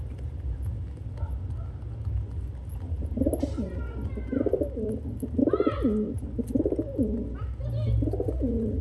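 Domestic pigeons cooing: a run of about six low coos, roughly one a second, starting about three and a half seconds in.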